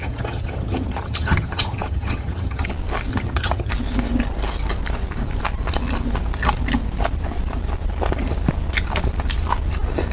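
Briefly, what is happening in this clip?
Close-miked chewing and biting of cooked pork leg: many irregular sharp smacks and clicks, over a steady low hum.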